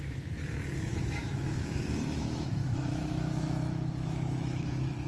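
Road traffic: a motor vehicle's engine running close by with a steady note that grows stronger from about two and a half seconds in.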